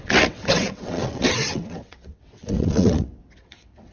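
An 18×12×10 corrugated cardboard shipping box being folded into shape by hand, its flaps scraping and rubbing against each other. There are several short strokes in the first two seconds, then a longer one around three seconds in.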